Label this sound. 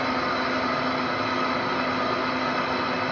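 lathe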